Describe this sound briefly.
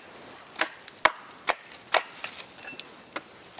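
A blade chopping into wood.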